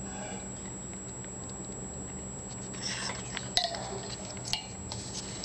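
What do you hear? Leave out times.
Light rustling and a few sharp clicks and rattles from a wire pet cage as a small white furry pet moves about in it, over a steady hum and high whine.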